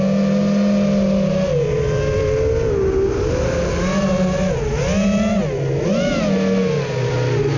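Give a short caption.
FPV quadcopter's electric motors and propellers heard from the onboard camera: a buzzing whine that rises and falls in pitch as the throttle changes.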